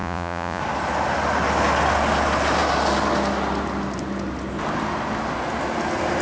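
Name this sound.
bus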